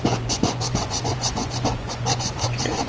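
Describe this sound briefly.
Marker tip scratching on a paper page in quick back-and-forth colouring strokes, faint.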